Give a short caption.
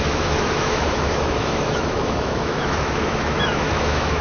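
Steady low hum of the MSC Poesia cruise ship's machinery carrying across the water over an even hiss.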